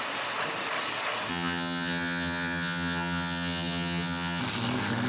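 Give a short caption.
Turbocharged diesel tractor engines running flat out in a tractor pull. First a red International Harvester tractor pulls the weight sled under full load.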